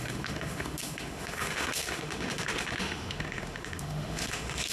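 Plastic bag crinkling faintly in a run of small, irregular crackles as rice flour is shaken out of it into a plastic tub.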